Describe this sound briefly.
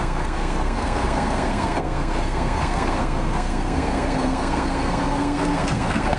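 Heavy diesel truck engine running steadily.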